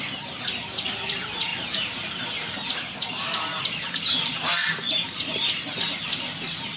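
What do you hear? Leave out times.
Chickens clucking and small birds chirping rapidly, over a low steady hum.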